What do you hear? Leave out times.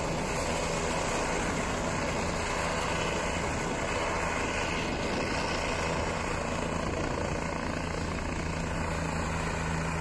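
Turbine helicopter running on the ground with its rotors turning: a steady, loud drone of rotor and engine with an even low hum and a constant whine, not changing in pitch.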